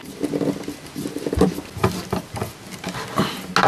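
Small handling sounds of hardboard strips and small screws being fitted on a stencil frame on a tabletop: scattered light taps and scrapes, with one sharp click near the end.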